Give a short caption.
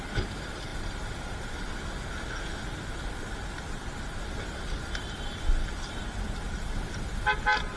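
Street traffic running steadily.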